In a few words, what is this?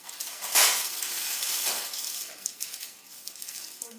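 plastic sheet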